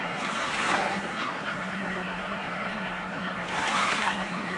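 Tugboat engine running with a steady low hum, and water washing in twice, briefly, about half a second in and about three and a half seconds in.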